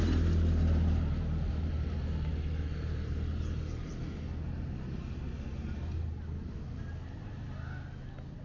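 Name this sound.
jeepney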